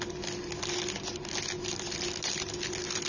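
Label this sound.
plastic bag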